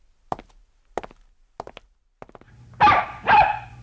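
A few short, sharp clicks about two-thirds of a second apart, then a dog barking twice near the end.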